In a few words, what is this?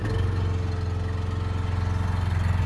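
engine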